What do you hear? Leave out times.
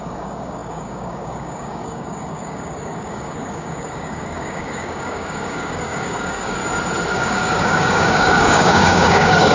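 Class 66 diesel locomotive with a two-stroke V12 engine, running light and approaching.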